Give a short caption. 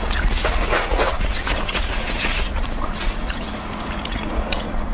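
Close-miked eating sounds: wet chewing and mouth smacks, with irregular sharp clicks and smacks.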